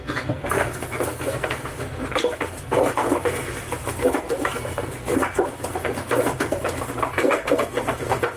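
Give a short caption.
Oil heating in a deep metal frying pan on a gas stove.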